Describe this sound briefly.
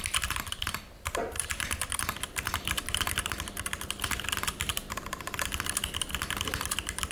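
Continuous typing on an O-ring-mounted KBDfans Tofu mechanical keyboard with a carbon fiber plate, stock unlubed Gateron Ink switches and EnjoyPBT keycaps, its case dampened inside with Sorbothane. The keystrokes run together in a steady stream, broken by a few short pauses.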